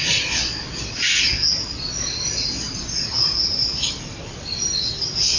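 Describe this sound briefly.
Insects trilling at a high pitch, the sound swelling and fading.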